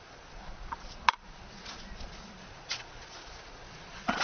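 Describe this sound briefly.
A shovel scraping and digging into loose soil and tipping it into a plastic bucket, wetting and mixing it into mud, in many short scrapes and knocks.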